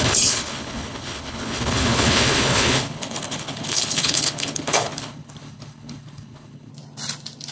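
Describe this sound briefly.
Instant noodles boiling in a pot: a steady hiss with a few sharp clicks of chopsticks against the pot.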